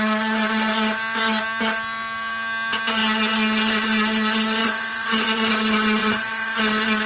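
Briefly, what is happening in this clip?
Dremel rotary tool with a diamond burr running at a steady whine while it grinds ejector pin marks off a plastic model kit part.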